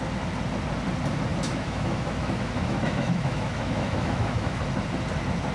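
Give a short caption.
Seibu 2000 series electric train running on plain track, heard from inside the front cab.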